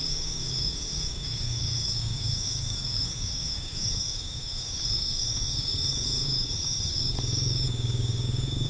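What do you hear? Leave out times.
Insects chirping in an even pulsing rhythm over a steady high hum.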